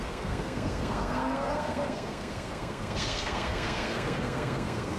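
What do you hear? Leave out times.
Cows mooing: a pair of calls.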